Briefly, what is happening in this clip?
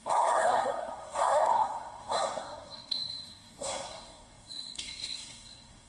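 Dog barking in bouts of several quick barks, with single barks between the bouts and short quiet gaps, while the dogs play.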